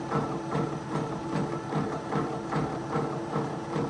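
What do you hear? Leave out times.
Sheldon Vernon horizontal milling machine taking a power-fed cut on a T-nut blank with a dull arbor-mounted milling cutter.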